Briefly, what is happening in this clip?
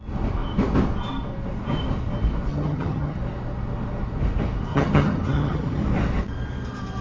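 Running noise of an electric commuter train heard from inside the passenger car: a steady rumble of wheels on rail.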